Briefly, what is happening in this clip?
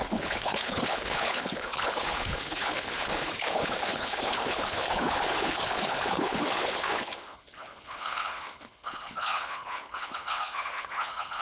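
Horses' hooves splashing and sloshing through shallow muddy floodwater, a dense run of wet splashes.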